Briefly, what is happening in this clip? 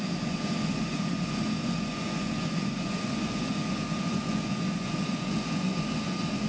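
Propeller aircraft engines running with a steady, unchanging drone and a low hum.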